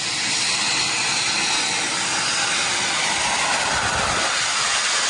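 Jet suit's arm-mounted small turbine engines running with a steady, loud hissing rush. The sound starts suddenly, then swells louder about three and a half seconds in as the flyer comes close.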